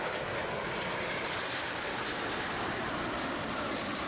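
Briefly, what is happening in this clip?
Airbus A350-1000 jet engines (Rolls-Royce Trent XWB) as the airliner passes low overhead on final approach.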